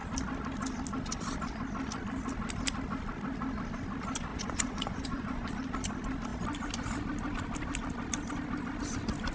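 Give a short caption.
Close-miked eating sounds: wet chewing and lip smacking, with fingers squishing rice and curry, as many small soft clicks over a steady low hum.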